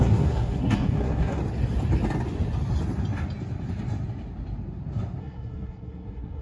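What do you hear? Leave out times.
Container wagons of a long intermodal freight train rolling past close by, their wheels clacking over the rail joints.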